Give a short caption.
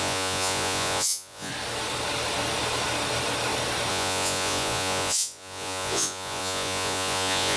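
Loud steady hiss and electrical hum with sharp clicks of small tools and a circuit board being handled on a workbench.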